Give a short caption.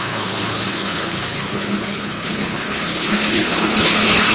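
A motor vehicle passing by.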